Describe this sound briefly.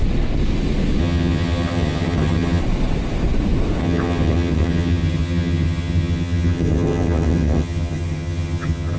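Wind buffeting the microphone of an action camera in flight under a paraglider.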